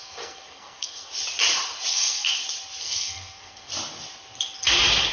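Mustard seeds sizzling in hot coconut oil in a pan, with hissing spells and sharp crackling pops as they start to splutter. A louder thump comes about four and a half seconds in.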